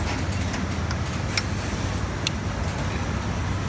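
A metal tool clicking against an industrial sewing machine's looper mechanism during a timing adjustment, sharply twice, about one and a half and two and a half seconds in, over a steady low hum.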